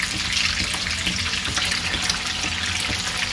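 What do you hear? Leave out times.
Oil sizzling and crackling steadily around frozen shami kebab patties shallow-frying in a pan.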